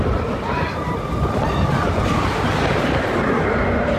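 Roller coaster train running on its steel track, its wheels giving a steady low rumble and rattle.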